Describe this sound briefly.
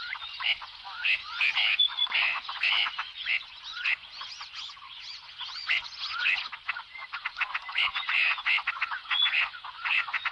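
Gadwall ducks calling.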